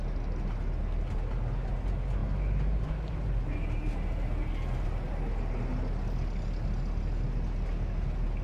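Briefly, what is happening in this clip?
Street traffic.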